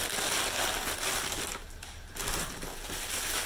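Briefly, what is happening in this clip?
Plastic mailer bag and tissue paper crinkling and rustling as a package is pulled open and unwrapped.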